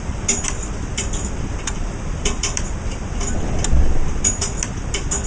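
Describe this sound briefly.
Steady clockwork ticking from a pendulum-driven Hipps clock movement, its copper-wire pawl clicking over the teeth of a hand-cut ratchet wheel.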